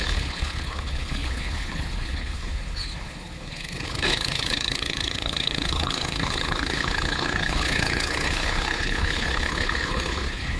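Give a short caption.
A racing kart's engine heard from on board, under load: its pitch climbs slowly as the kart accelerates.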